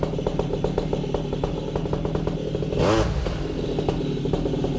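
Air Conception Tornado 280 paramotor's two-stroke engine idling while being warmed up during break-in on a brand-new engine, with one brief throttle blip that rises and falls a little past halfway.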